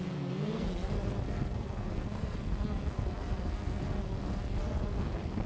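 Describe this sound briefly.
3DR Solo quadcopter's electric motors and propellers whirring in flight, heard close up from the drone's own camera.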